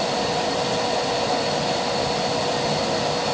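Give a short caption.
Canister vacuum cleaner running steadily: a loud, even rush of air with a high motor whine over it.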